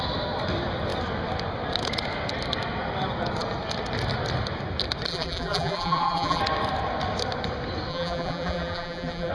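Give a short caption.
Basketball bouncing on a hardwood gym floor among the voices of players and bench, with short knocks throughout and a few brief high-pitched squeaks.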